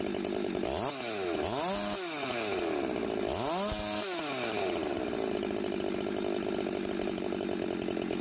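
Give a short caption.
Husqvarna 390 XP two-stroke chainsaw running at high revs with no load.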